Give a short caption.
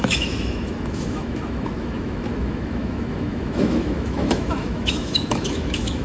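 Scattered sharp knocks and clicks at irregular intervals over a steady low background rumble.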